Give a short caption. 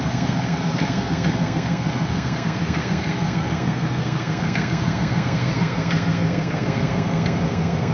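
CEMCO UF-2137-SE wide belt sander starting up.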